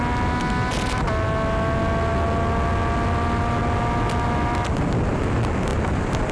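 Motorcycle under way with a steady rush of wind and road noise. The engine note climbs, steps down at a gear change about a second in, climbs again, then drops away about five seconds in.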